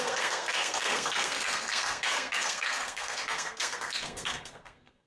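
Audience applause of sharp, closely packed claps, dying away about five seconds in.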